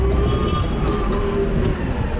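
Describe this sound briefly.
Toyota counterbalance forklift driving on a concrete floor: a steady low rumble with a humming tone that wavers in pitch.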